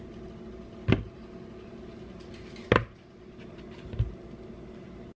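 Soft thuds of peeled, overripe bananas dropping into a mixing bowl, three times, the second the loudest, over a steady background hum.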